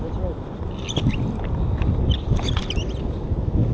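Handling noise of a body-worn camera rubbing against a shirt, with wind on the microphone and a few sharp knocks.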